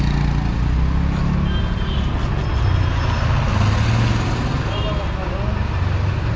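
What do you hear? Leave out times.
Steady engine and road rumble of a vehicle moving through city traffic, with short horn toots sounding a few times.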